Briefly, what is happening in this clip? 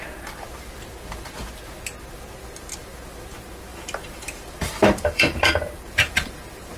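Light scattered clicks.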